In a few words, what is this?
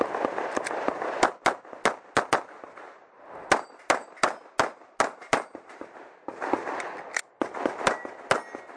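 pistol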